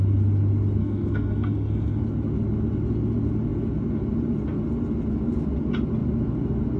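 Steady low cabin rumble inside a Boeing 737-700 during pushback, heard from a window seat over the wing. A strong low hum fades about a second in, and a few faint clicks sound through it.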